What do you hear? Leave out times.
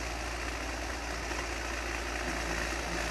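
TG 75 crawler bulldozer's diesel engine running steadily as the blade pushes a load of dirt, growing gradually louder as the machine comes closer.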